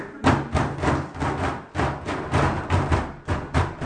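A group stamping and clapping together in a fast, steady rhythm, about four beats a second.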